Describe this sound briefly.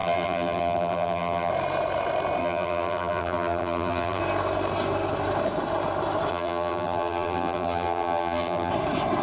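PZL Mi-2 helicopter's twin turboshaft engines and rotor running steadily in flight.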